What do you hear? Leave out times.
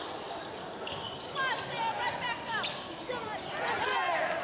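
Basketball game on a hardwood court: the ball bouncing on the floor, sneakers squeaking, and players and spectators calling out in a large echoing hall.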